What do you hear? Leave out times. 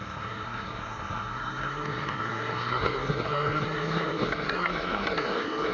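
Yamaha FZ-09's 847 cc inline-three engine pulling away from a stop.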